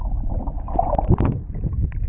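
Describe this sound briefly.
Muffled water noise from a camera held just below the river surface: a low, steady sloshing with scattered knocks.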